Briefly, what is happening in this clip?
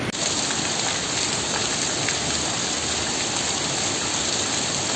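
Heavy rain pouring steadily onto a waterlogged cobblestone street.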